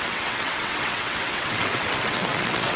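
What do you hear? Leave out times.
Steady rain with two rolls of thunder.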